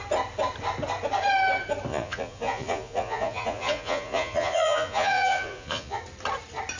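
Chickens clucking, with louder short calls about a second in and again around four to five seconds in.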